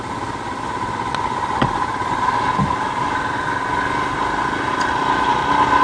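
Motorcycle engine running steadily while riding a dirt trail, with two sharp knocks about a second and a half and one and a half seconds in.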